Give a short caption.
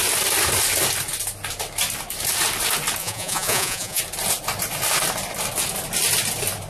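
Water in a stainless steel pot heating on an induction hob and coming to a boil: irregular crackling and popping of bubbles, with a few sharper clicks.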